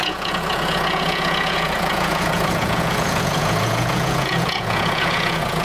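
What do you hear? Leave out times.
A tow truck's diesel engine idling steadily, with people talking over it at times.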